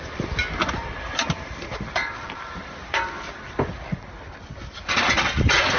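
Boards being handled in a car's cargo area: scattered knocks and taps of wooden decks and hardware against each other, with a longer rustle about four and a half seconds in.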